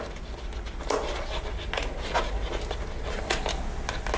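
Hands handling a small cardboard product box on a desk: a few light taps and clicks spread about a second apart, over a low steady hum.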